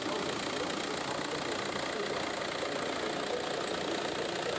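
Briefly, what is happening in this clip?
Audi A4's 1.9 TDI four-cylinder turbodiesel engine running steadily, heard up close under the open bonnet.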